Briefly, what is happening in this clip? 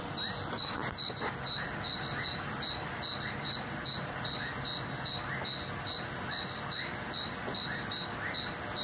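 Night-time chorus of crickets and other insects: a steady high-pitched drone with a quick, evenly pulsing chirp over it, and faint short falling calls beneath.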